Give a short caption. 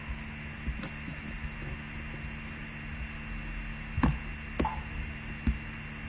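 Steady low hum and hiss of room and microphone noise, with a few scattered short clicks and knocks.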